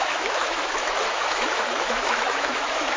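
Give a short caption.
Creek water flowing over rocks with gurgles, a steady, even rush.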